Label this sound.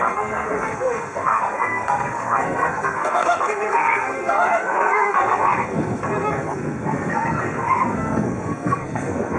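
flamingo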